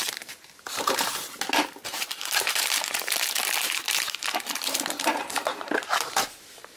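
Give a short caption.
Clear plastic bags crinkling and rustling almost continuously as hands open and handle them, sped up by fast-forwarding, with a few short breaks.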